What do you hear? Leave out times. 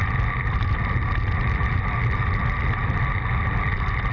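Loud, steady wind rumble on the microphone of an action camera mounted on a moving road bike.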